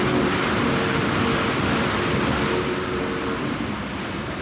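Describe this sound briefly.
Christ Genius rollover car-wash gantry running over a car: rotating brushes and water spray hiss steadily, with a steady hum from the gantry's motors.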